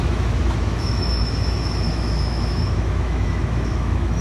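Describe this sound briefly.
Steady low rumble of a Chichibu Railway electric train arriving at and standing in a station, heard from inside the train.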